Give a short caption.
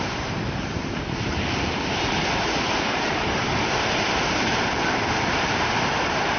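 Wind buffeting the microphone over the steady rush of choppy sea surf.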